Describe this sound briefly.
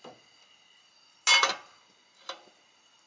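Cookware and utensils knocking and clinking: several short knocks.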